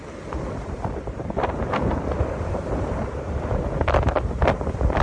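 Wind buffeting a phone's microphone: a steady low rumble with sharp crackles, more of them in the last couple of seconds.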